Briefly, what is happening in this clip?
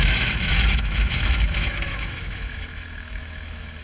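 Motorcycle engine running under way with strong wind noise on the microphone.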